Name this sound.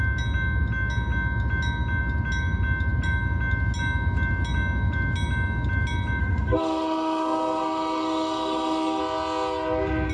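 crossing bell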